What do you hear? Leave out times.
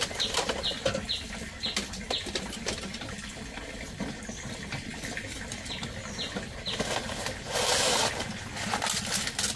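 Knocks and clatter of firewood and pots at a clay wood-fired hearth, with faint bird chirps.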